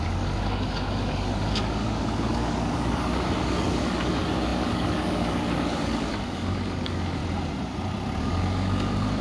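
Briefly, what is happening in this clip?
JCB 3DX backhoe loaders' diesel engines running under working load, the revs rising and falling repeatedly as they lift and move rubble. Scattered sharp knocks of broken stone against the steel buckets come through over the engine sound.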